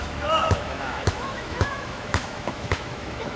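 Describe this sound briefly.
Football match sounds: voices of players and spectators calling out across the pitch, mixed with repeated irregular thuds of the ball being kicked and bouncing on artificial turf.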